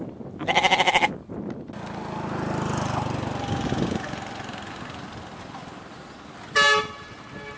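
Domestic goats bleating: one loud, drawn-out bleat about half a second in, then a second, shorter bleat about six and a half seconds in, with steady background noise between them.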